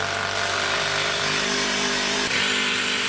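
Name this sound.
motor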